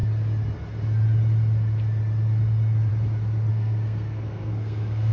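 A steady low rumble that dips briefly about half a second in.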